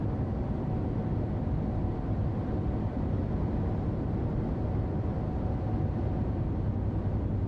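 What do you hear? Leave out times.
Semi-truck's engine and tyres droning steadily inside the cab at cruising speed: an even low hum with road noise, unchanging throughout.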